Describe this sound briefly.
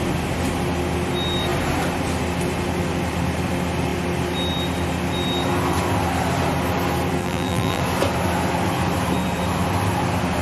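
Okuma MA60HB horizontal machining center running.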